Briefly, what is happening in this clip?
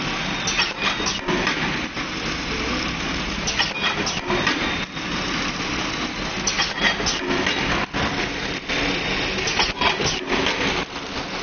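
Full-automatic straw packing machine running: a steady mechanical clatter with many short, irregular clicks and knocks from its moving parts.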